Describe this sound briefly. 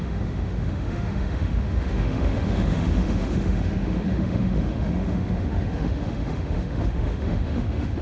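Freight train of tank cars rolling past: a steady rumble of steel wheels on rail with clickety-clack over the joints.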